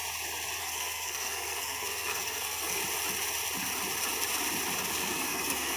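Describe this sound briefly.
Laverda M132 combine harvester working in a cereal crop: a steady rush of engine and threshing machinery.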